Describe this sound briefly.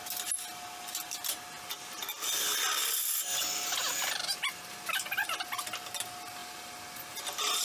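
Wood lathe running with a steady motor hum while a drill bit in a tailstock Jacobs chuck bores into the centre of a spinning cedar-and-epoxy-resin bowl blank. The cutting comes in scraping spells.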